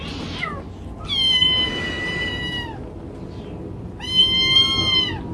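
Scottish Fold kittens meowing: a short falling cry, then two long, high-pitched meows of about a second and a half each.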